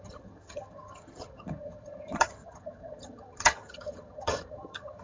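Wet mouth sounds of eating saucy butter garlic seafood by hand: lip smacks, sucking of sauce from fingers and shells, and chewing, with three sharper smacks in the middle and later part.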